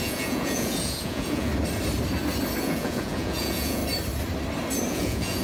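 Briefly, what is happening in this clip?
A Norfolk Southern train's cars rolling steadily past at close range: a continuous heavy rumble with high-pitched squealing from the wheels and irregular clicks and clatter over the rail joints.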